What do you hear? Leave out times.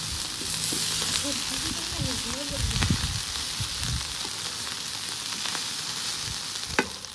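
Taquitos frying in hot oil.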